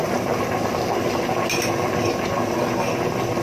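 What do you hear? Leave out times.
Pork-bone stew simmering in a stainless steel pot, a steady bubbling.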